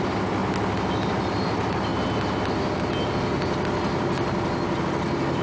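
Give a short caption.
Isuzu dump truck's diesel engine running steadily at low speed, heard from inside the cab while the truck rolls over an unpaved road bed.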